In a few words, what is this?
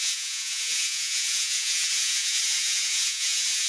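hiss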